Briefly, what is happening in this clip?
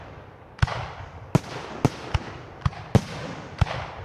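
Fireworks display.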